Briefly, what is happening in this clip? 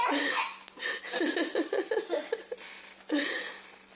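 Laughter in long runs of rapid, pulsing bursts with short breaks.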